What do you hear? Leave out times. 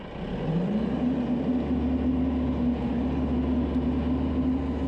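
Kioti RX7320 tractor's diesel engine working under load while pushing brush with the front loader.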